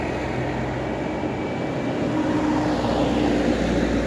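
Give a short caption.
Road traffic: vehicles pass by several times, each one a falling sweep of engine and tyre noise, over a steady low engine hum.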